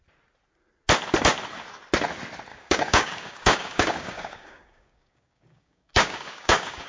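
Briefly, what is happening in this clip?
Semi-automatic pistol firing a stage string.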